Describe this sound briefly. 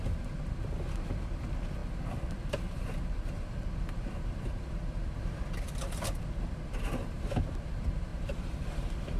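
Steady low rumble of a car idling, heard from inside the cabin, with a few faint knocks and clicks scattered through it.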